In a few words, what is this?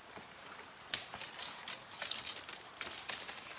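axe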